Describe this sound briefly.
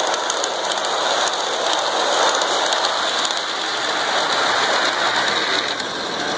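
Large-scale model steam train with passenger coaches rolling past close by, its wheels making a steady rumbling clatter on the track.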